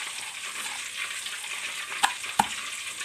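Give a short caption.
Fingers working a crumbly gram-flour (besan) coating mixture in a glass bowl: a steady, fine gritty rustle.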